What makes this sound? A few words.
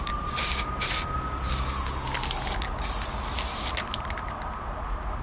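spray can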